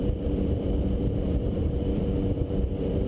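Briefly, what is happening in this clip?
Motorcycle engine running at a steady cruising speed under a heavy rush of wind and road noise on a helmet-mounted camera.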